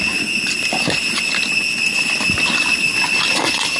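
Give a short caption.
Footsteps crunching through dry leaf litter, with scattered sharp snaps of twigs as someone walks through forest undergrowth. A steady high insect drone runs behind them.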